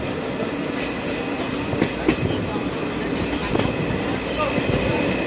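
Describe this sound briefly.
Passenger train running along the track, heard from an open carriage doorway.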